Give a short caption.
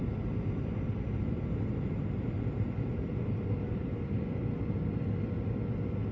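Steady low rumble of airliner cabin noise on the descent to land, the engines and rushing air heard from inside the passenger cabin, with a faint steady whine above it.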